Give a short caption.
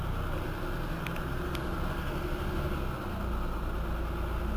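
Mercedes-Benz O405 N city bus diesel engine running with a steady low rumble.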